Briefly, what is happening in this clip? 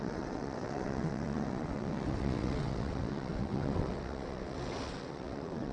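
Sea waves breaking and washing over shore rocks in a steady surging roar that swells and eases, with wind buffeting the microphone.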